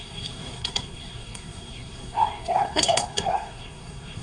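A spanner clinking against the engine's bolts in a few scattered light metal ticks, with a short run of animal calls about two and a half seconds in.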